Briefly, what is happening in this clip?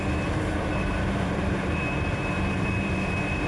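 Liebherr R974 crawler excavator's diesel engine running under load as it digs and swings to load a haul truck: a loud, steady heavy-machine drone with a high whine over it, its low engine note dropping away and coming back with the work.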